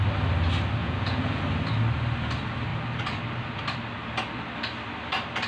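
Metal fork clicking and tapping against a ceramic bowl and plate while a grilled eggplant is dipped in beaten egg: a scattering of light clicks, the loudest about five seconds in, over a low hum that fades after the first couple of seconds.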